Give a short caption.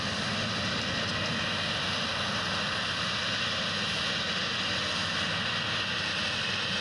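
Challenger MT775E rubber-tracked tractor's six-cylinder diesel engine running steadily under heavy load as it pulls a ten-furrow plough through stubble.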